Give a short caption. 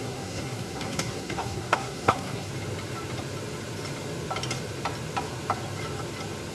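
Wooden spoon stirring and scraping a spice mixture as it dry-roasts toward brown in a frying pan, over a steady hiss.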